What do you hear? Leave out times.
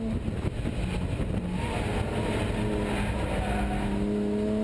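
BMW E36 race car's engine heard from inside the cabin, running hard on track, its pitch climbing and dropping back again and again as it accelerates and shifts, over steady road and wind noise.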